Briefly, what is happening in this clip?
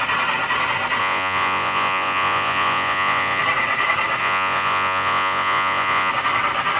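N scale model trains running on the layout: a steady whir of small locomotive motors and wheels on the track, with several whining tones that slowly rise and fall.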